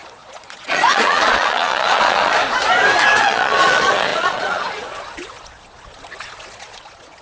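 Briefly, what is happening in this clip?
Several people chattering and laughing.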